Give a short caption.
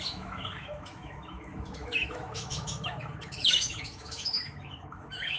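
Caged exhibition budgerigars chattering, a steady run of short chirps and squawks.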